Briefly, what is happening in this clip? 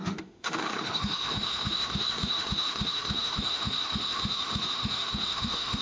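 Briggs & Stratton 19.5 hp Professional Series engine cranked by its electric starter from a battery on jumper cables: a few short bursts.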